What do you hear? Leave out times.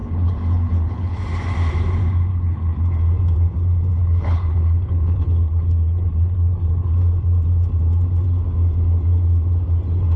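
Car driving, with a steady low engine and road rumble.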